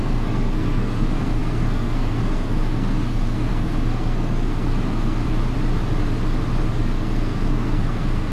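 Steady low machine hum from running equipment, holding an even level and pitch.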